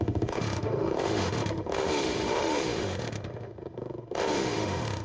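Kawasaki KX dirt bike engine running and blipped several times, the revs rising and falling, then shut off suddenly near the end. It runs with its exhaust pipe sheared off and hanging by a spring.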